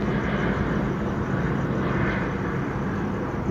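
Steady low mechanical hum with a few faint steady low tones underneath, unchanging throughout.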